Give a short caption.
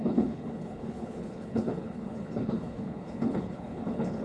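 Inside a KiHa 40 diesel railcar under way.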